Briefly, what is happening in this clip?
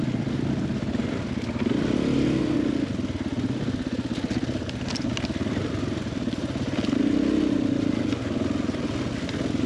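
KTM 500 EXC-F single-cylinder four-stroke dirt bike engine running on a trail ride, the revs rising and falling with the throttle.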